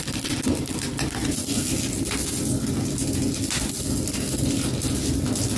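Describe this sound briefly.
A sausage frying in a nonstick pan on a lit portable gas stove.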